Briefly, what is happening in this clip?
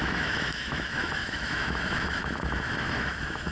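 Wind buffeting the camera microphone over the rumble and rattle of a mountain bike rolling fast on a dirt road.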